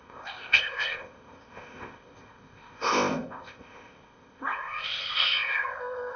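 Siamese cats fighting: a short wavering yowl about half a second in, a hiss about three seconds in, then a long drawn-out yowl from about four and a half seconds in that slowly falls in pitch. These are the threat calls of an angry cat.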